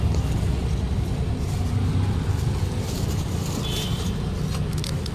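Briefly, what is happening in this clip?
Road traffic noise: a steady low rumble of passing vehicles.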